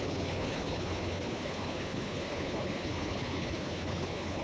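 Steady rushing of a waterfall pouring into a pool, an even wash of noise with no breaks.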